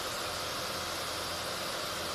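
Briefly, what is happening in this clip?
Single-engine piston airplane heard from inside the cockpit on landing: the engine throttled back to low power, with a steady rush of airflow noise over a low engine drone.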